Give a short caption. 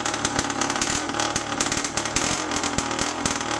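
Yamaha SC500's 500cc single-cylinder two-stroke engine being kick-started.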